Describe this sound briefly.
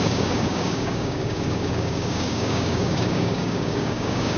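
Wind buffeting the microphone on the open deck of a moving ship, over the steady low drone of the ship's engine and the rush of the sea along the hull.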